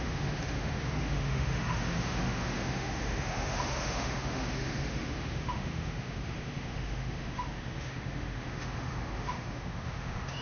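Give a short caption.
City street traffic: a steady hum of cars passing.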